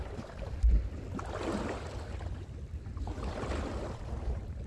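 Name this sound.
waves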